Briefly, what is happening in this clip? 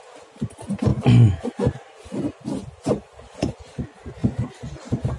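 Rust-stuck clutch lining being wiggled by hand in the clutch housing of a Yamaha Mio i125 scooter: irregular small clicks and metal-on-metal rubbing.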